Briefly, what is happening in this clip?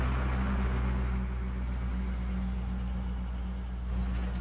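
An old bus passes close by.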